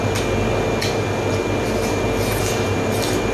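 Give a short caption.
Smoked pork being pulled apart by hand and eaten: a few sharp clicks and soft wet sounds over a steady background hum.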